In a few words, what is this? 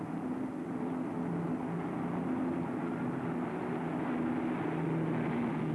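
airplane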